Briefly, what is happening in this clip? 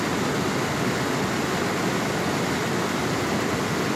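River in full flood: a fast torrent of muddy floodwater rushing and churning, a loud, steady rush of water.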